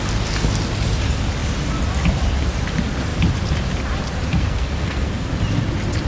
Gränertstraße, Kirchmöser, Brandenburg an der Havel - lake side evening ambience
Kirchmöser Dorf, evening ambience at the lake, nothing much happens, wind in riggings, voices from nearby restaurant, cyclists, pedestrians, kids
(Sony PCM D50, Primo EM172)